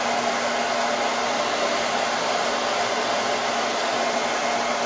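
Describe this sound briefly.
Handheld blow dryer switched on and running steadily on one speed, a constant rush of air over a fixed motor hum, drying freshly applied paste.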